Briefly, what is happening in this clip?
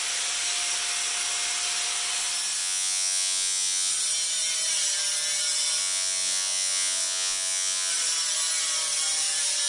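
Metabo angle grinder with a cutting wheel cutting through embossed aluminum diamond plate.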